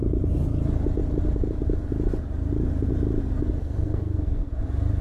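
Bajaj Pulsar 220F's single-cylinder engine running at low speed with a fast clattering rattle that comes and goes. This is typical of the worn-out, slack drive chain and sprocket, which the rider says could come off at any speed.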